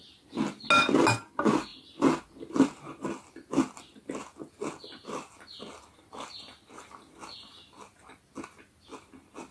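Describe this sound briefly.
Close-up chewing of a mouthful of crunchy salad.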